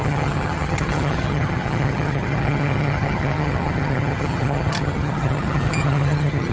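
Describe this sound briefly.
Road traffic passing at an intersection: a steady wash of car engines and tyre noise, with engine hum rising and fading as vehicles go by, and a couple of light clicks.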